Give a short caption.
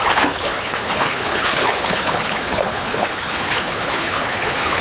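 Shallow river running over stones: a steady rushing hiss with many small splashes and trickles.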